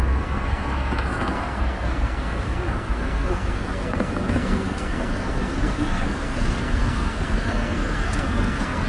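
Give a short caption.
Downtown street traffic: a steady rumble of car engines and tyres.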